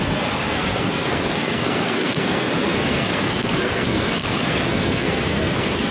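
Steady wash of wind and surf, with a few faint crackles from a burning driftwood fire.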